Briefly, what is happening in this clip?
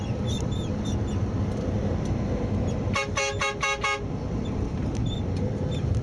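Steady engine and road noise inside a moving vehicle's cab.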